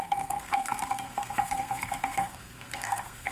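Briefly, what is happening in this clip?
A spoon stirring in a glass jar, clinking quickly and irregularly against the glass with a faint ring from the jar. It is powder dye being dissolved in hot water.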